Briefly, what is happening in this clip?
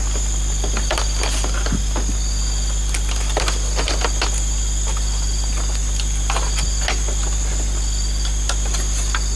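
Steady high-pitched insect trilling throughout.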